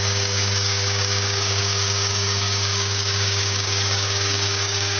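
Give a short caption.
Automatic MCB box clamping and screwing assembly machine running: a loud, steady electric buzz.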